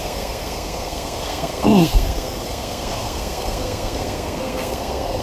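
Steady rushing background noise, with one loud swoosh falling in pitch and ending in a soft thump about two seconds in, as a telescopic spinning rod is cast.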